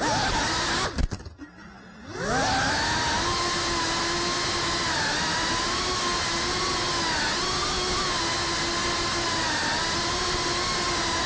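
FPV drone's motors and propellers whining at close range, their pitch wavering with throttle. The sound drops away briefly about one and a half seconds in and spins back up with a rising pitch, then drops away again near the end.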